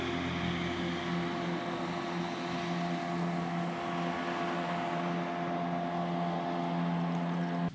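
Motorboat engine running at a steady speed out on the river, a constant drone that cuts off suddenly near the end.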